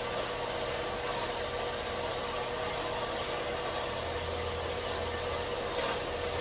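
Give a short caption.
4x6 horizontal metal-cutting bandsaw running steadily, its 18-teeth-per-inch blade sawing through a bundle of 11-gauge square steel tubing, with a steady hum under the hiss of the cut.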